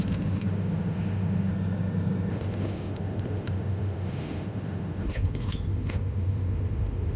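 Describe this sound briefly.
Plastic labware being handled: sharp clicks and taps in a few short clusters, over a steady low hum.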